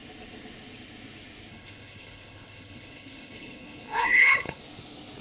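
A single short, high, quavering animal cry about three and a half seconds in, lasting about half a second, over a low steady background.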